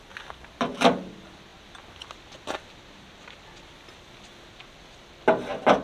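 Two short bursts of knocking and clattering, one about half a second in and one near the end, with a single sharp click between.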